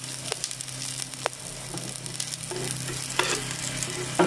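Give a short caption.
Sliced onions frying in olive oil in a stainless steel pot: a steady sizzle with scattered pops, the freshly added onions starting to soften.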